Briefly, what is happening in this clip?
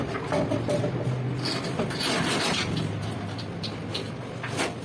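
Short scraping and rubbing of plastic against metal as a PPR pipe end is worked onto the heating socket of a pipe-fusion welding machine. There are a few brief scrapes and knocks.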